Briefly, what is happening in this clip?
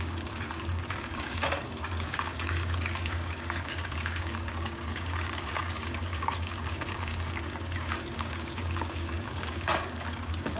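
Beaten eggs cooking in a nonstick frying pan with a soft, steady sizzle over a steady low hum.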